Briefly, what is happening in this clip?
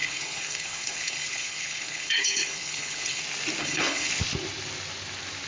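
Batter-coated cauliflower deep-frying in hot oil, a steady sizzle.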